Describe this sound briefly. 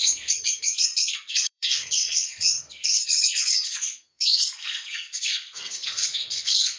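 Aviary flock of budgerigars chattering and warbling almost without pause, with wingbeats as birds fly about between the feeders and nest boxes.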